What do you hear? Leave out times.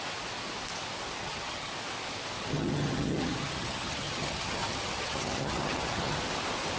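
Thunderstorm: steady rain falling.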